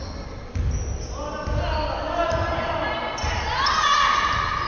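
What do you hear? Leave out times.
A basketball bouncing on a sports-hall floor during live play, with players and coaches shouting on court; the voices and bounces ring in the big gym.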